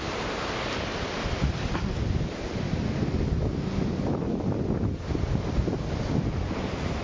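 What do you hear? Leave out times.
Wind buffeting the microphone in gusts over the steady wash of ocean surf on a beach.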